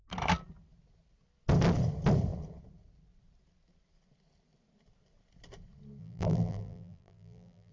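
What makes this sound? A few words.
shotgun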